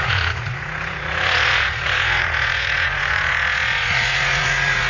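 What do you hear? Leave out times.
2012 Arctic Cat Wildcat 1000 side-by-side's V-twin engine revving hard while it drifts in snow.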